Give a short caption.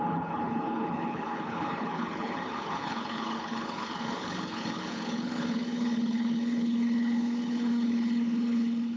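Dema DM 450 wood lathe running while a gouge cuts the inside of a dried poplar bowl: a steady motor hum under the hiss of the tool peeling off shavings.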